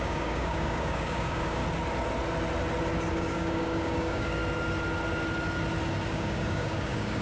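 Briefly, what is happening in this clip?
Six-axle 'Ludmilla'-type diesel locomotive hauling a train of tank wagons.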